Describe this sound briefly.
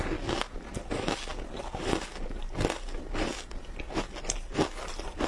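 Crunching bites and chewing of frozen shaved ice coated in matcha powder.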